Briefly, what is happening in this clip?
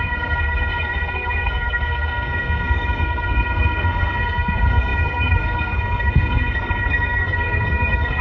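Grade-crossing warning bell ringing continuously in several steady high tones, over a low rumble from a distant commuter train.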